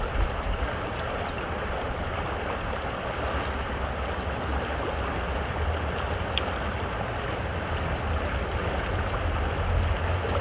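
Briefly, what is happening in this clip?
Shallow river water flowing steadily over and around rocks, a soft, even rushing.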